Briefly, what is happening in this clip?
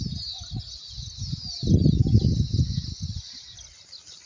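Birds chirping steadily in high, wavering calls.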